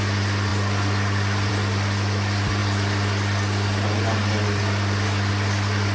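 Aquarium air pump and filter running: a steady low electrical hum under a constant hiss of bubbling water, with one faint click about two and a half seconds in.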